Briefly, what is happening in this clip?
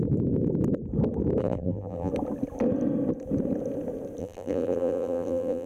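Muffled underwater noise from a camera held below the surface.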